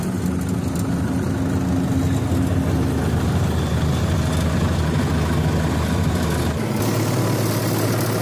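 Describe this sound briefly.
John Deere W70 combine harvester's diesel engine running steadily.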